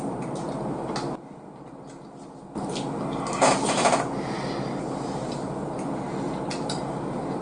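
Eating sounds over a steady low hum: a metal spoon clicking against a small bowl a few times, with one louder noisy mouthful from the spoon about four seconds in.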